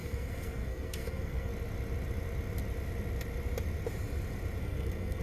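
Steady low rumble of a car's engine running, heard from inside the cabin, with a faint steady hum over it and a few light clicks.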